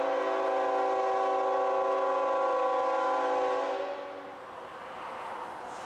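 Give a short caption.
Norfolk Southern freight locomotive's multi-note air horn sounding for a street crossing.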